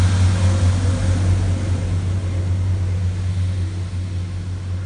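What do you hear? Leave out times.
Diesel multiple unit's underfloor engines droning steadily as the train pulls out past the platform, slowly fading as it draws away.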